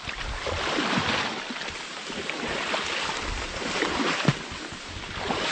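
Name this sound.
brush rustling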